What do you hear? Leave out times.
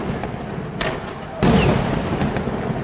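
Aerial firework shells bursting.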